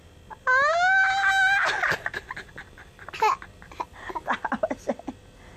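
Baby boy's voice: a long high squeal about a second in, then short bursts of laughter.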